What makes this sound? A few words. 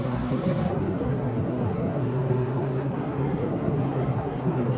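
spray gun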